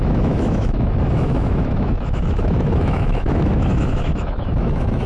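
KTM 690 Enduro R's single-cylinder engine running while riding off-road, under loud, steady wind rumble on the microphone.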